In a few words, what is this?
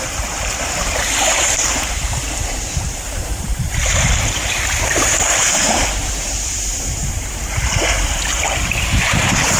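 waves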